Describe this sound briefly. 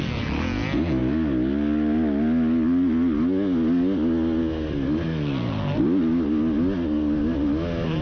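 Husqvarna FC350 single-cylinder four-stroke motocross engine, heard close up from the rider's own bike. It revs up and down over and over.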